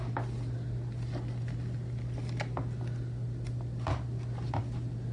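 Light clicks and small paper sounds of a sticker sheet and planner pages being handled as a small sticker is peeled off the sheet, the sharpest click coming about three and a half seconds in. A low steady hum runs underneath.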